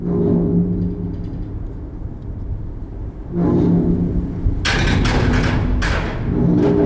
In an abandoned coke plant, every landscape is extremely glaucous. Today its raining and theres a lot of wind. A semi-destroyed metallic door slams in the squall.